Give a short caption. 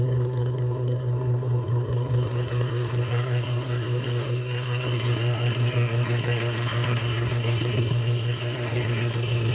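Hegner Multicut 2S scroll saw starting up and running with a steady low hum and a fast, even chatter from the blade stroke. Its blade is trimming the inside edge of a round opening in a wooden box piece, which adds a rasping cutting noise.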